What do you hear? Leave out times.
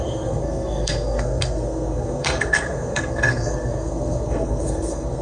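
Scattered light clinks and taps of small glass or ceramic tableware being handled, some with a brief ring, as salt and pepper are set out for a plate reading.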